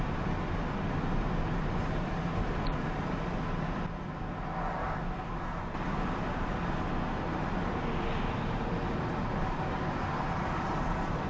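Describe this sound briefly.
Steady engine and road noise of a car driving on a wet road, heard from inside through a dashcam.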